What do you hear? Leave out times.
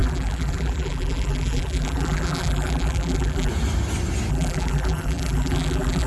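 Union Pacific freight train of hopper cars rolling past a grade crossing.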